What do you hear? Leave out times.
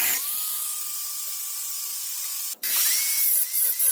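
Handheld angle grinder with an abrasive disc cutting steel channel: a steady, loud grinding with a high motor whine.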